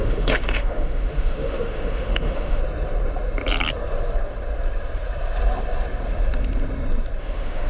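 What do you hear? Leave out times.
Underwater sound picked up by a submerged camera: a steady low rumble and wash of water noise, with a few short sharp clicks scattered through it.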